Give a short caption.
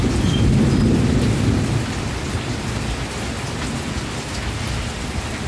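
Thunder rumbling over heavy rain.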